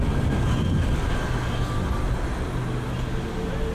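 Busy city street ambience: a steady low rumble of passing traffic, heaviest in the first second, with a rushing hiss over it.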